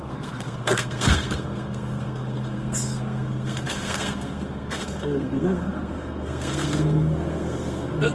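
An oversized hooded blanket-sweatshirt rustling and swishing as it is pulled on over the head, with two sharp knocks about a second in, the second the loudest sound here. A steady low hum runs underneath.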